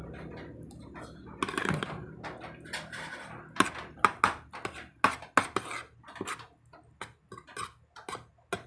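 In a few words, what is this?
spoon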